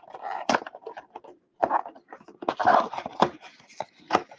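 Cardboard trading-card box being opened by hand and its foam insert and paper wrap pulled out: irregular rustling with a series of sharp snaps and clicks.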